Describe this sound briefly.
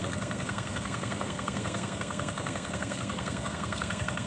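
Single-cylinder diesel engine of a two-wheel hand tractor running steadily as it drags a levelling plank through a flooded rice paddy.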